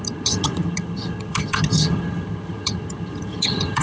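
Scattered keystrokes and clicks on a computer keyboard, coming a few at a time with short pauses between.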